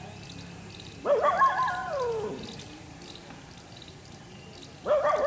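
Two drawn-out, wavering animal calls, each sliding down in pitch: the first, longer one about half a second in, the second shorter one near the end.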